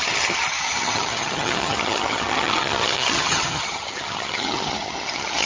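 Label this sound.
sea waves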